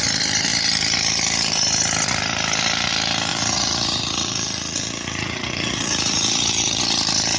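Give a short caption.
Pneumatic rock drills hammering continuously into stone, fed by a tractor-driven Atlas Copco air compressor whose engine runs steadily underneath.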